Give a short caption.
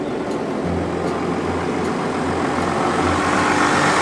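Mercedes-Benz G-Class SUV driving slowly over rough dirt, its engine running low and steady under the noise of its tyres on the track.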